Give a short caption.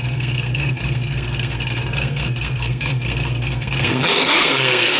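Car engines running steadily, with cars driving past.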